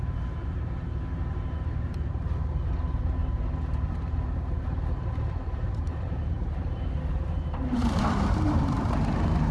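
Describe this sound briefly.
Boat's diesel engine running with a steady low rumble as the vessel comes in alongside.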